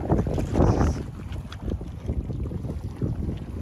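Wind buffeting the microphone over choppy water lapping at a rocky shore, with splashing from a dog swimming in the shallows. A louder rush of noise comes about a second in.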